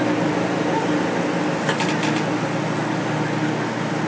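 A steady low mechanical hum, with a quick cluster of small clicks about two seconds in.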